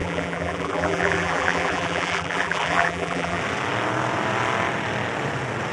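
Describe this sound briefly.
Engines of many full-size pickup trucks revving up and down together, with a few brief crunching hits as the trucks collide.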